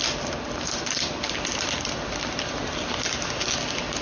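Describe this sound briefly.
Foil-lined plastic snack-cake wrapper crinkling and crackling in irregular bursts as it is torn and peeled open by hand.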